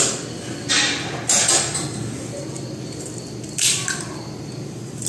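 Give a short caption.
A spoon tapping a hen's egg to crack its shell.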